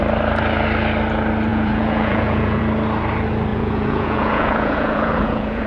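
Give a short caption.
Airbus Helicopters EC135 twin-turbine helicopter flying low on its arrival approach: a continuous turbine and rotor sound that swells and eases slightly.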